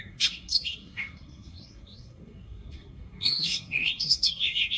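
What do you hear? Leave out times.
Oriental magpie-robin singing loudly: gliding whistles, rapid chattering trills and a few harsh notes, in bursts of phrases broken by short pauses.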